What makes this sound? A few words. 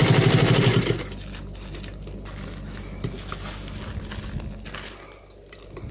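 sewing machine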